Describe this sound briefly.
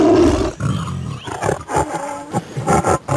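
Tiger roaring in a run of repeated loud calls.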